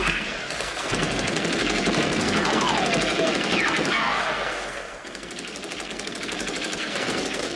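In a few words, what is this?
machine gun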